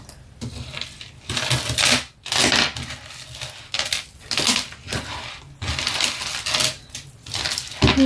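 A tangle of costume-jewelry necklaces, metal chains and beads, rustling and clinking in a run of short, irregular scrapes as it is pulled apart on a tabletop.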